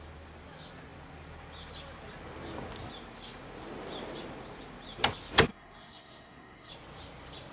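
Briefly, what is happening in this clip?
Wooden front door being shut and latched.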